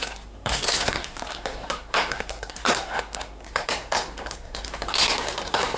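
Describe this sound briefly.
Thin plastic bag and cling wrap on disposable takeout containers crinkling and rustling as they are handled and unwrapped, with light clicks and taps of the plastic containers and lids.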